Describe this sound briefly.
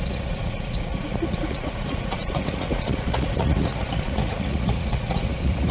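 Freezing rain ticking in scattered small clicks on iced-over ground.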